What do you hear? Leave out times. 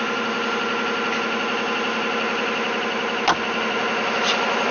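Steady engine idling hum.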